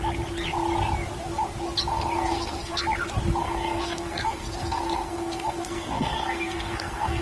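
Evening bush ambience: a steady low drone under a short trilling call that repeats about once a second, with scattered high bird chirps.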